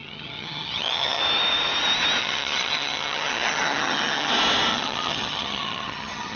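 Tekno ET48 2.0 RC truggy's brushless motor (Castle 1520 1650kv on a Mamba Monster X) whining at full throttle on a 4S battery during a speed pass of about 81 km/h. The pitch shoots up as it launches about a second in, holds high as it passes, loudest around the middle, and then fades as it runs away down the street.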